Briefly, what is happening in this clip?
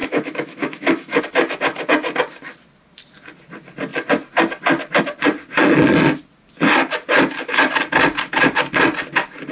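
Wooden stylus scratching the black coating off a scratch-art card in quick, closely spaced strokes.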